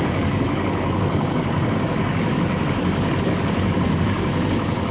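Rice combine harvester's engine running steadily as the machine drives across the harvested field.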